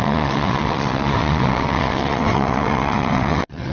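Steady street noise, mostly the rumble of passing road traffic, with no speech. Near the end it drops out abruptly for a moment.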